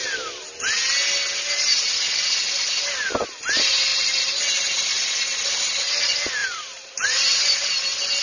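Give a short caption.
A hand wire brush scrubs rust off a steel jack in short, scratchy strokes.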